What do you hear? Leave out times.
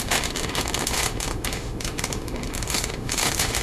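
Clear plastic packaging crinkling and crackling in irregular rapid clicks as hands handle packaged enamel pins.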